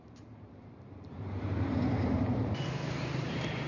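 A motor vehicle engine running close by, a steady low rumble that grows louder about one and a half seconds in.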